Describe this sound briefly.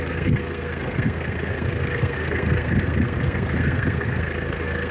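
Vehicle engine idling with a steady low hum, with scattered short knocks and faint voices.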